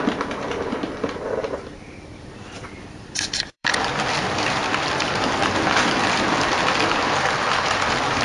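Model trains running on the layout's track: fine rapid clicking and rattling of small wheels over rail joints. The rattling fades for a couple of seconds, then after a short loud crackle and a split-second dropout it returns as a steady dense clatter.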